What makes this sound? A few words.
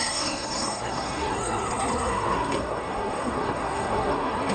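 train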